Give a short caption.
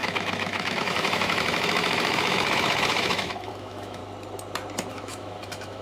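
Sewing machine stitching in two runs.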